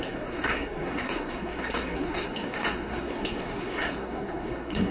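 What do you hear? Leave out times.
A dog eating raw food: irregular wet smacks, clicks and chewing from its mouth as it eats.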